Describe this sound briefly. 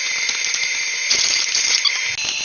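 Light metallic clinks, taps and knocks of steel parts, shims and hand tools being handled and fitted on a steel workbench.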